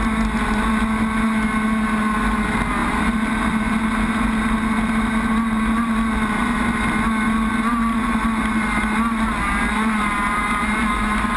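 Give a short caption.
Onboard sound of an Enforcer Crackerbox RC boat's gas engine running hard.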